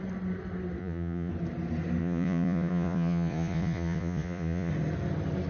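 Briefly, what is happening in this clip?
Race car engines running on the circuit, several engine notes rising and falling in pitch as cars pass.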